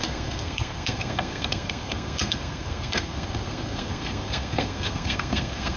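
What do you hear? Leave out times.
Sparse small clicks and taps of a screwdriver and small screws against the viewfinder's metal chassis and plastic parts as its screws are put back in.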